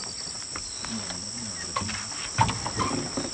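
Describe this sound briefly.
Forest insects chirring steadily at a high pitch.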